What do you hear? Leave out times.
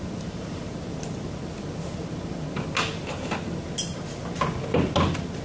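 Scattered small metal clicks and clinks as stainless steel pump parts and small hand tools are handled on a table while seals are taken out of the housing.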